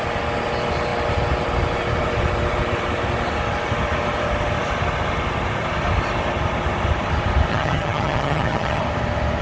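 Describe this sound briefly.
Crane lorry's engine running steadily while its hydraulic crane lifts and swings a load, a low drone with steady whining tones over it.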